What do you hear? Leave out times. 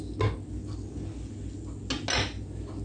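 Wooden spatula knocking against the side of a stainless steel pressure cooker while sliced garlic is stirred in oil.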